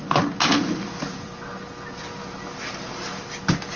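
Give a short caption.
Metal clicking and clacking of an impact socket being worked on and off the DeWalt DCF899 impact wrench's pin detent anvil by hand.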